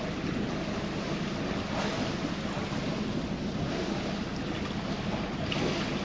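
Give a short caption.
Motor yacht under way at low speed: a steady engine hum with water rushing along the hull and wind on the microphone.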